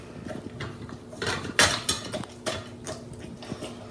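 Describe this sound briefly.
A standard poodle eating from a stainless steel bowl in a metal stand: irregular clinks and clatter of the bowl as she eats.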